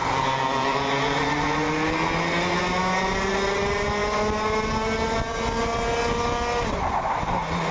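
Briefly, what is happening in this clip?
Onboard sound of a KA3 junior kart's two-stroke engine racing.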